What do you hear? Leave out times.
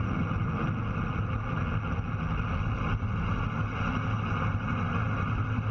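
Motorcycle engine running steadily at a cruise, with constant wind and road noise over the action camera's microphone.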